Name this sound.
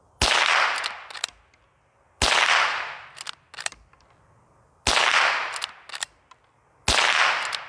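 rifle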